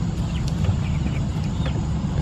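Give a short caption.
Chickens peeping softly.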